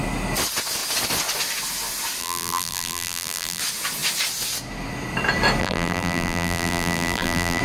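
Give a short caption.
Gema powder coating plant running: a steady rushing hiss of moving air with a thin high whine.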